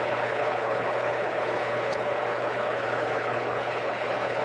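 Steady hum and hiss of a powered-up CNC lathe standing with its spindle stopped, with a faint click about two seconds in.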